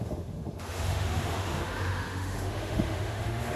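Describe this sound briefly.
Side-by-side UTV engines running as they push through deep snow.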